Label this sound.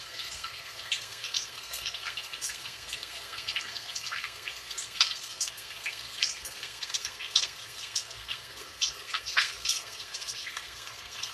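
rain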